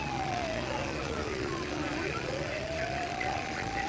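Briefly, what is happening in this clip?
Fire engine siren wailing.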